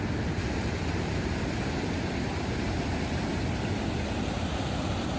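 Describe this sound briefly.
Steady rush of a swollen waterfall below a reservoir spillway, with the water running high and strong after two days of rain.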